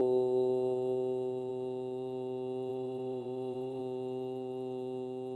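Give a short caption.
A man's voice holding one long, steady hum with lips closed, the closing 'mmm' of a chanted mantra, slowly fading away.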